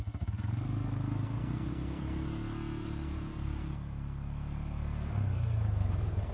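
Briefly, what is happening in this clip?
CFMOTO CForce 520L ATV's single-cylinder four-stroke engine revving up and easing off over and over while plowing snow.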